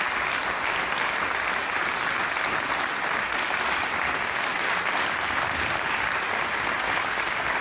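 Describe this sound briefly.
Audience applauding: dense, steady clapping from many people, held for the whole stretch.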